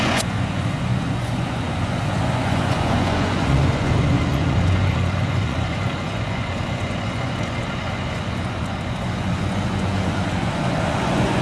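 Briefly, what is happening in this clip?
A heavy vehicle's engine running steadily.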